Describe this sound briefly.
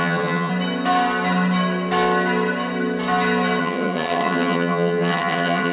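Full peal of church bells: all the swinging bells in the tower ringing together, their strokes overlapping without pause over a deep hum that swells and fades as the bells swing.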